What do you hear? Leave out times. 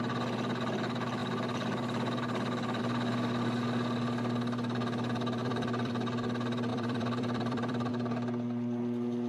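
Homemade wooden milling machine's spindle running slowly while an end mill plunges into steel, a steady mechanical hum with the grinding of the cut. The machine vibrates heavily under the cut.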